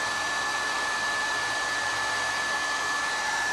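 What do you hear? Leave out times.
Handheld hair dryer blowing steadily, drying fresh paint on a plaster frame, with a constant high whine over the rush of air.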